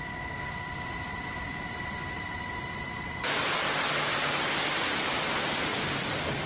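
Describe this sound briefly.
Military aircraft engines running on a carrier flight deck.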